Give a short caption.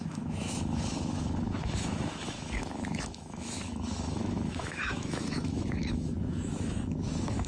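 Tabby kitten purring steadily as its head is stroked, with a few light clicks and rustles on top.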